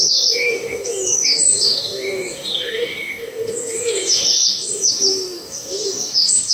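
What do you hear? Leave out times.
Several songbirds singing in a woodland chorus, with quick trills and chirped phrases that overlap and come in waves.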